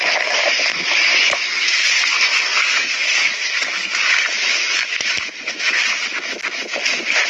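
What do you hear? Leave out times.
Steady rushing hiss of flowing water, like a stream or waterfall, heard through a phone microphone, with scattered small clicks and crackles of handling.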